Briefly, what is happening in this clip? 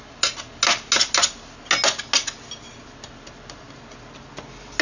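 Metal sheet pan clattering and knocking under hands pinching and pressing a dough roll on it.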